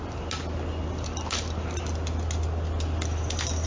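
Screwdriver working the terminal screws of a duplex electrical outlet held in the hand: scattered small metallic clicks and scrapes, a few sharper ones about half a second and one and a half seconds in, and a quick cluster near the end.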